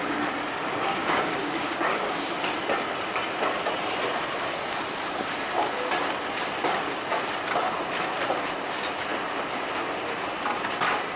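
Railway carriage wheels rolling slowly over rail joints and points, with irregular clicks and knocks over a steady running noise.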